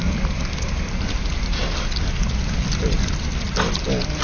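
Wild boar piglets rooting and foraging in gravelly ground, with crackling rustles and a few short, soft grunts or squeaks in the second half, over a steady low hum.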